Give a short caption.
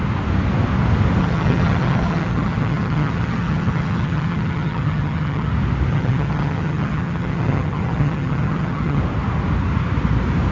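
Twin turboprop engines and propellers of a Bombardier Dash 8 Q400 running at taxi power. It is a steady drone and hiss with low propeller hums that waver and swell as the aircraft turns and rolls past.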